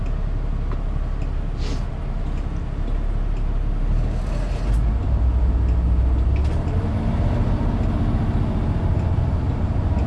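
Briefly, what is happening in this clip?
Cummins ISX12 diesel of a commuter coach pulling away and accelerating.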